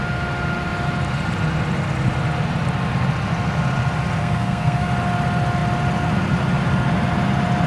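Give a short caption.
Claas Jaguar 970 forage harvester's MAN V8 engine running under load while chopping sorghum: a steady low drone.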